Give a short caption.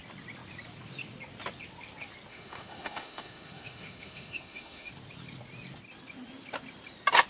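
Outdoor ambience of insects and birds: a steady high-pitched insect drone.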